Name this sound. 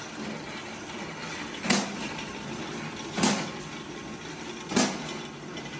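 press machine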